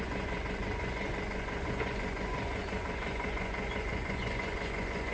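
Safari jeep engine idling steadily, a low even hum.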